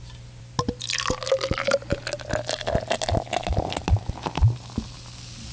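Liquid poured into a glass, with small splashes and ticks over a tone that rises in pitch as the glass fills. It stops about four and a half seconds in.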